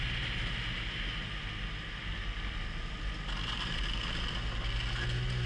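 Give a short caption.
Snowmobile engine under way.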